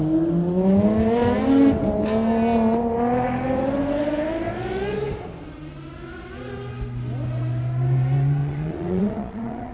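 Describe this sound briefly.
Ferrari race car engine accelerating hard.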